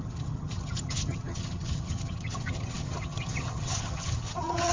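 Young Orpington chickens foraging, with scattered faint scratching ticks, and one bird gives two short level-pitched calls near the end.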